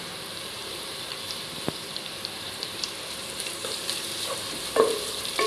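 Sliced onions and crushed small onions (shallots) sizzling as they fry in ghee and oil in a pot, stirred with a wooden spatula. A few clicks of the spatula against the pot can be heard, the loudest one about five seconds in.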